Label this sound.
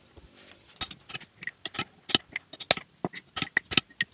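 hammer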